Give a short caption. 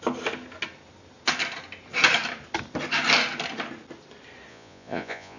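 A damp cotton T-shirt being pulled, straightened and smoothed on a tabletop by hand: a series of short rustles and light bumps with brief pauses between them.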